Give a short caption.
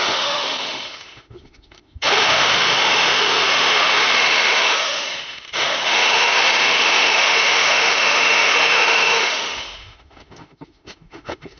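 Corded electric jigsaw cutting through wooden fence slats.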